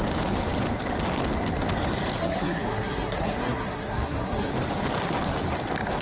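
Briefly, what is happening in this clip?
Wind buffeting the microphone on a small boat at sea, a steady, low, rushing noise with no engine note.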